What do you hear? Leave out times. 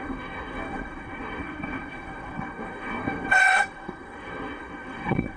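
Steady road and wind noise from riding a bicycle in traffic.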